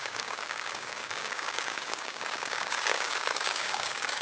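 Rain pattering steadily on a nylon tent fly, heard from inside the tent.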